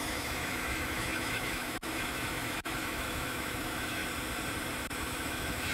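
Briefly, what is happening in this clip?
Quick 861DW hot air rework station blowing a steady hiss of hot air onto a fluxed chip, heating its solder so the chip can be lifted off the logic board with tweezers.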